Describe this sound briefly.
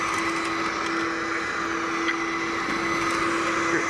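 Vacuum cleaner running steadily: a constant motor whine over the rush of air.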